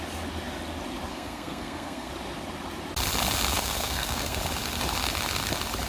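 Kelly kettle burning, a steady rushing noise; about halfway through it gets suddenly louder and brighter as the fire draws hard, with flames coming out of the top of the chimney. It cuts off abruptly at the end.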